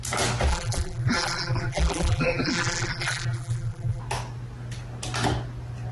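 A cat clambering among packed boxes and containers on a pantry wire shelf: faint knocks, clicks and rustling of packaging, bunched in the first three seconds, then a couple of single knocks.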